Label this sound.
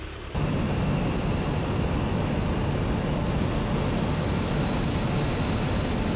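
industrial machinery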